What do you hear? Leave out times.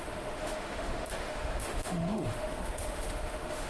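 Light scattered clicks and clinks of tableware and food being handled while eating, over a steady faint hum.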